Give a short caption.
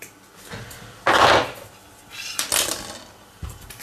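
Handling noise at a work table.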